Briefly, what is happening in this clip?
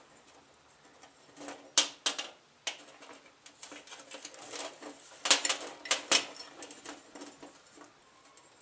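Small parts of a Suzuki Samurai exterior door handle and its metal bracket clicking, tapping and scraping as the springs are fitted by hand. The clicks are irregular, with a few short scrapes.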